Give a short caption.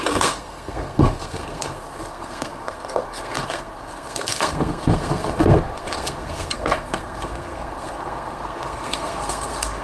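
Cardboard motherboard box and its paper contents being handled: irregular rustles, paper flaps and sharp knocks as the box is opened and the sheets and manual are lifted out.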